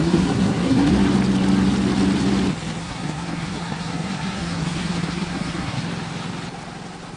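Motorboat engine running with a steady hum, dropping to a quieter level about two and a half seconds in and fading toward the end.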